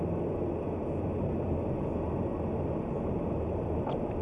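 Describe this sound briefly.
A car driving, heard from a windscreen dashcam inside the cabin: steady engine and tyre noise.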